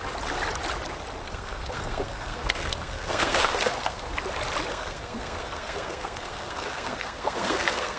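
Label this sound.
water waves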